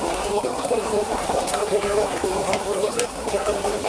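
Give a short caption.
Dry ice bubbling in a utility sink full of water: a steady, dense bubbling as the carbon dioxide gas comes off the submerged pellets.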